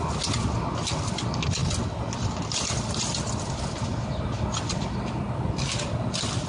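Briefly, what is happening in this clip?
Manual hedge shears snipping through leafy hedge twigs.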